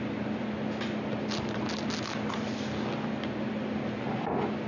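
Paper napkins draped over cups rustling and crinkling as they are handled, with a cluster of crinkles in the middle, then a short thump near the end, over a steady low hum.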